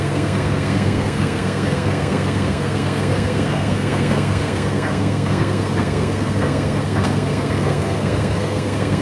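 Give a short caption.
Indesit IDC8T3 8 kg condenser tumble dryer running, a steady hum of the turning drum and fan with a low drone.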